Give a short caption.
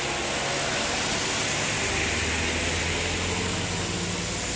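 Road traffic passing on a wet road.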